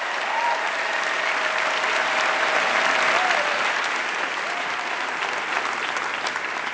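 Audience applauding, building to a peak about halfway and dying down near the end, with a few voices calling out over the clapping.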